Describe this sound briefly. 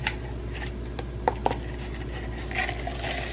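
Light clicks and taps of a plastic drip-coffee filter basket being handled and a mortar knocked against its rim.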